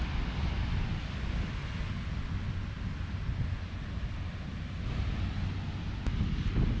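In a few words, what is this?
wind and surf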